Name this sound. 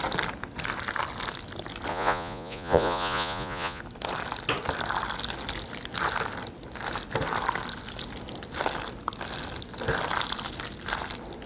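noodles mixing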